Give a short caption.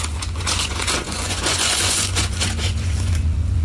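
Plastic air-cushion packing bags crinkling and rustling as they are handled.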